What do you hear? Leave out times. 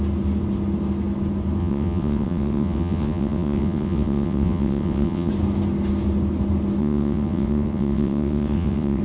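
Class 444 Desiro electric multiple unit heard from inside the carriage as it runs slowly along a platform: a steady electrical hum over a low rumble of the wheels on the track.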